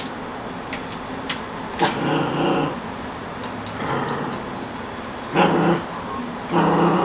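Yorkshire terrier growling in several short bouts, the last and longest near the end. A few sharp clicks in the first two seconds.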